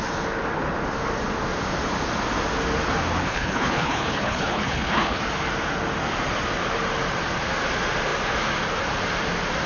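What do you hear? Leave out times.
City street ambience with road traffic running steadily.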